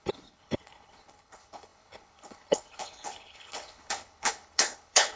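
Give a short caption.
Farrier's hammer driving horseshoe nails into a horse's hoof.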